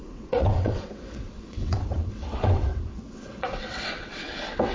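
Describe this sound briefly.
A thin plastic bag of lettuce crinkling and rustling as gloved hands work it open and pull leaves out.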